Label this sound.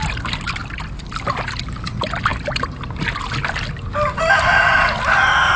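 rooster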